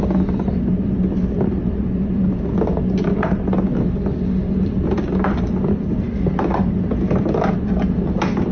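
A paint-covered ball rolling around inside a tilted cardboard box lid over paper, with scattered light knocks as it bumps the box's cardboard walls, mostly in the second half. A steady low hum runs underneath.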